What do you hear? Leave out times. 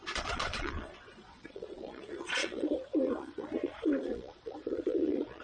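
A flock of Indian high-flyer pigeons cooing, many low coos overlapping almost without pause, with a few sharp clicks or knocks among them.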